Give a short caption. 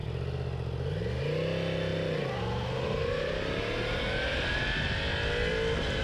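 Yamaha MT-10's crossplane inline-four on its stock exhaust, running steadily at low revs.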